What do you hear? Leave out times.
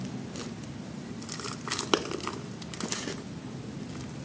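Plastic bottle being handled, giving faint crinkling and crunching in short scattered bursts.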